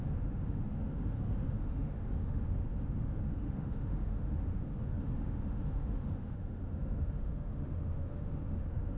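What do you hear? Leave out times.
Steady low rumble of road and engine noise from a vehicle cruising along a highway, with no distinct events.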